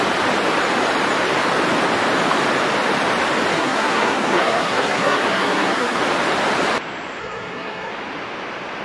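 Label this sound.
river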